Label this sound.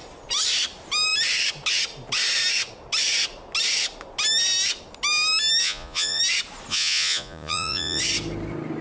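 mink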